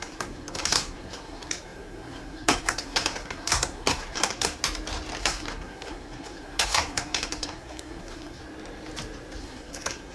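Flat-blade screwdriver prying at the edge of a laptop keyboard, with sharp irregular plastic clicks and clatter as the blade works under it, trying to pop its retaining clips. The clicks come in clusters, about two and a half seconds in and again about six and a half seconds in.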